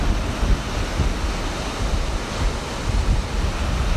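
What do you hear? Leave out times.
Ocean surf breaking and washing up the beach in a steady rush, with wind buffeting the microphone in low rumbles.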